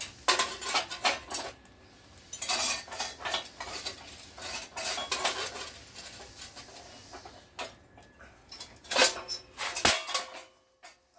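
A concrete brick paver clinking and scraping against the steel jaws of a manual paver splitter in several short bursts as it is set in place for an angle cut. About nine and a half seconds in comes one sharp crack as the splitter's blade snaps the paver.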